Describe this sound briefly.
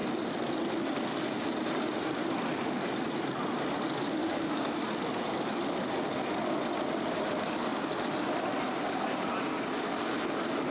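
10.25-inch gauge miniature railway train running along its track, a steady rumble of carriage wheels on the rails.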